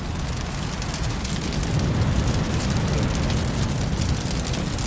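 Open wood campfire burning, a steady rush of flame with many small crackles and pops from the wood.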